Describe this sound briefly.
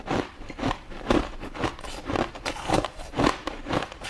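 Finely crushed ice chewed by a person close to a clip-on microphone: rapid, continuous hard crunches.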